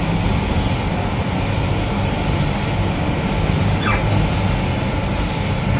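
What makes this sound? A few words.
room tone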